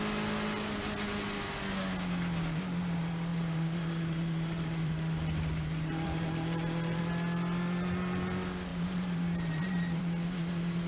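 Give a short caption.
Porsche race car's engine heard from inside the cockpit, running hard on track.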